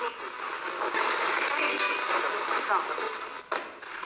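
Ghost box (spirit box) radio sweeping through stations: choppy hissing static broken by clipped fragments of radio sound, with a sharp click a little before the end.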